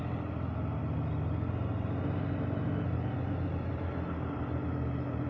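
Motorcycle engine running steadily while riding, heard from the rider's seat, with a rush of wind noise over it.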